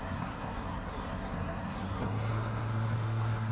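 A steady low engine hum in the background, growing louder from about two seconds in, with birds chirping faintly.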